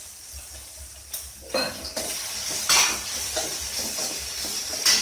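Steel spoon stirring and scraping an onion-tomato masala frying in a metal kadai, over a steady sizzle. A few sharp clinks of spoon on pan, the loudest about three seconds in and near the end.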